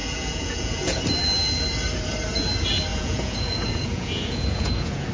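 Electric bus's door warning beeper sounding four short high beeps about a second apart while its doors stand open, after a sharp click about half a second in, over a steady low rumble.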